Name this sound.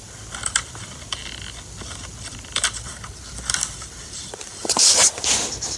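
scratching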